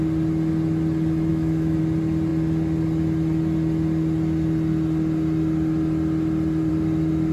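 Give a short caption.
Steady drone of a light single-engine propeller airplane's engine and propeller at constant cruise power, heard from inside the cabin.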